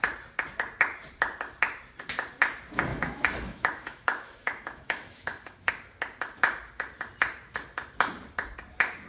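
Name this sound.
clapping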